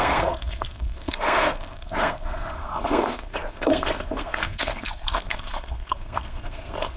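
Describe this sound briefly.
Close-up mouth sounds of a person eating: steady chewing and biting.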